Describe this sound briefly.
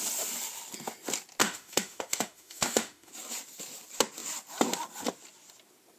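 A VHS cassette and its cardboard sleeve being handled: the sleeve scrapes and rustles as the tape is slid in and out, with sharp plastic clicks and knocks of the cassette.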